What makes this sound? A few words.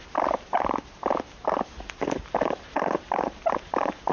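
raccoon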